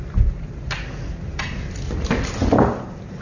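Two dogs, a Cane Corso puppy and a larger dog, play-fighting: scattered thumps, scuffles and clicks of paws and bodies, with the loudest scuffle about two and a half seconds in.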